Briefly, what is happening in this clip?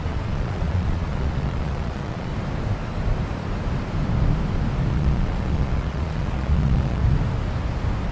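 Steady rain: an even hiss of many drops, with a low rumble underneath that swells and eases.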